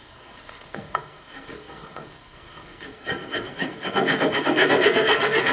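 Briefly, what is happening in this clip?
A file rasping on a wooden air-rifle stock as the stock is filed down to fit. A few light knocks come first.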